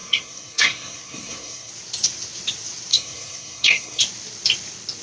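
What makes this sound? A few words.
frying oil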